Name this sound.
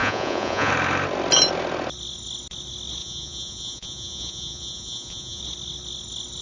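rooster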